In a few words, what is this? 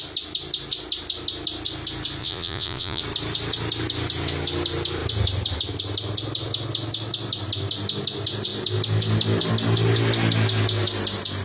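prinia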